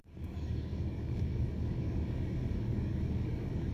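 Steady low rumble of a car driving, heard inside the cabin: road and engine noise. It drops out abruptly for a moment about a quarter second in, then carries on evenly.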